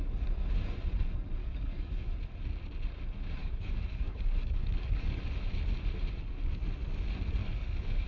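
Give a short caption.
Strong wind buffeting the microphone in a loud, continuous rumble, over the wash of choppy open water around a kayak.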